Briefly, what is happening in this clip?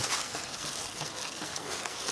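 Paintbrush working epoxy resin into fiberglass cloth.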